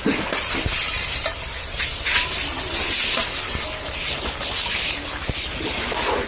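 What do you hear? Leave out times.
A flat metal spatula stirring in a steel kadai of simmering fish curry with water lily stems, the curry sizzling and bubbling, with scattered clicks and scrapes of the spatula against the pan.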